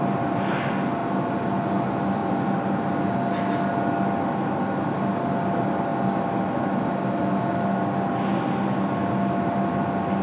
Soundscapes > Urban
Splott - Water Tower Electrical Hum 01 - Splott Beach Costal Path
splott, wales